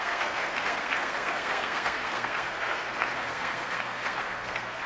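Large audience applauding, a steady dense patter of many hands clapping that eases off slightly near the end.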